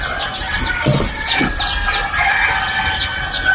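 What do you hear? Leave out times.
A crowd of newly hatched chicks peeping continuously in plastic hatchery baskets.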